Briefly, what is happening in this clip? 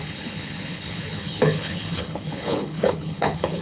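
Wooden spatula stirring and scraping grated carrot halwa around a stainless steel pan.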